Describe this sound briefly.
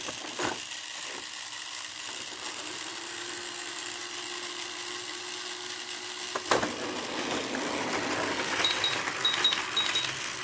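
Plastic clicks and knocks of a Tomy Trackmaster Diesel 10 toy train and its trucks being handled, over a steady hiss.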